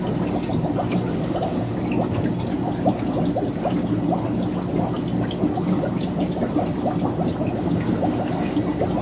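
Aquarium filter water trickling and bubbling steadily, with many small irregular bubble pops, over a low steady hum.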